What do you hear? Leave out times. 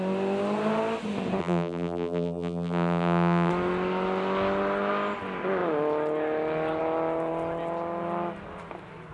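Renault Clio Sport rally car's four-cylinder engine revving hard.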